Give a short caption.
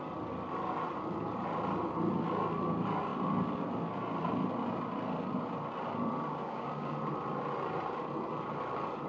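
Oreck Orbiter orbital floor machine running steadily, its bonnet pad scrubbing carpet as it is pushed back and forth.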